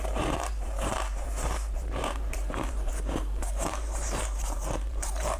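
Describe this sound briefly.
Frosty shaped ice cubes being bitten and chewed, close to a clip-on microphone: a steady run of sharp crunches and crackling bites, over a constant low hum.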